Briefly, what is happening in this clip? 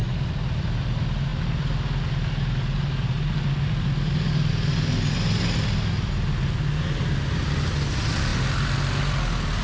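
Onboard sound of a BMW R 1300 GS motorcycle being ridden: its boxer-twin engine running steadily at riding speed, with road noise.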